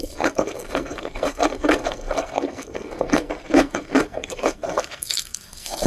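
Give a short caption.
Close-miked chewing of Korean snack-bar food: a dense, irregular run of crunches and wet mouth clicks as one person bites and chews, with a few brief pauses.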